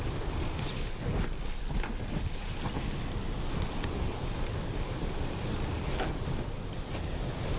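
Mountain bike descending a rough dirt trail: a steady rush of wind over the camera microphone and tyre rumble, with scattered clicks and knocks of the bike rattling over roots and rocks.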